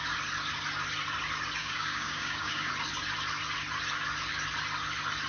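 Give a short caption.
Steady running and trickling of aquarium water with a faint, even hum underneath.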